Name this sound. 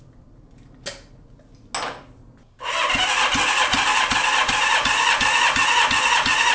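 motorcycle engine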